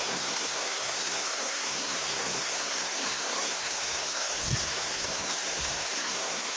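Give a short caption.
Small stream running fast and steady, the water rushing over a low cascade.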